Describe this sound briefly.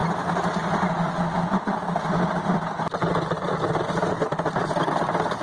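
Gallagher geared electric-fence reel being cranked continuously, a steady mechanical running noise as polybraid winds onto it, with the supply spool rolling around in a plastic bucket below.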